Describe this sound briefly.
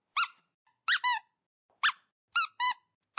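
Squeaky dog toy being squeezed over and over.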